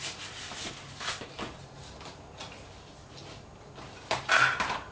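Paper and a booklet being handled and shuffled, with soft rustling throughout and a louder burst of rustling about four and a half seconds in.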